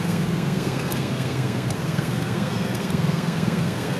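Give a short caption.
Steady outdoor background rumble, like distant traffic or an engine.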